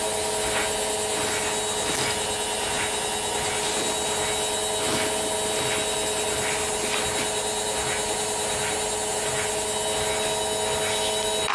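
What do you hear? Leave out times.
Steady electrical hum with a few sharp metallic clicks, four in all, as steel nails and screws knock together while they are picked out of a pile by hand.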